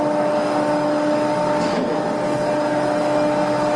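Winch hauling a Tamar-class lifeboat up the slipway into its boathouse: a steady mechanical hum with a constant tone over a noisy rumble.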